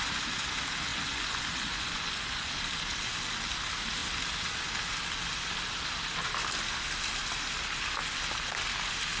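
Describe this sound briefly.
Steady splashing of a plaza fountain's water jets, with a low rumble underneath.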